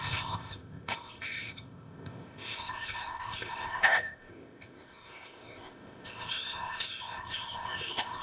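A metal spoon stirring salt water in a small glass jar, scraping and clinking against the glass in repeated bursts, with a sharper clink about four seconds in.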